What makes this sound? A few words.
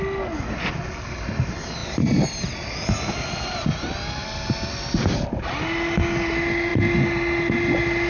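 RC excavator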